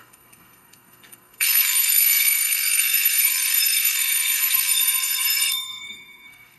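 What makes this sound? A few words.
alarm clock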